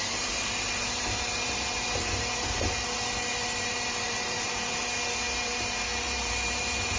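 Electric stand mixer running steadily at speed, its whisk beating plant-based egg white into meringue, a constant motor whir with a steady hum.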